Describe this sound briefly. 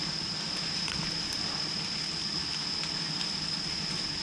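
Pliers working a topwater plug's treble hooks out of a largemouth bass's mouth.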